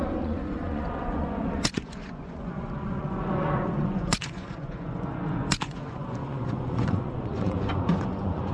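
.22 rifle fired three times, about two seconds into the sound and then twice more roughly a second and a half apart, with a few lighter clicks near the end. Underneath, a boat's surface-drive mud motor runs steadily.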